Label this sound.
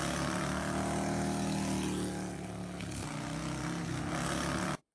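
motorcycle engine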